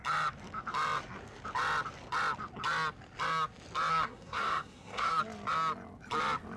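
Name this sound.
goose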